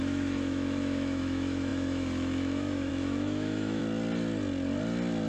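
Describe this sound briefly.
2017 Husqvarna TE 250 two-stroke enduro engine revving up and falling back over and over under load as the bike labours up a steep, leaf-covered climb.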